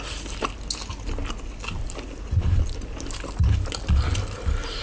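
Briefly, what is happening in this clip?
Close-up eating sounds: two people chewing and smacking on fried rice and chicken curry eaten by hand, with many small wet mouth clicks.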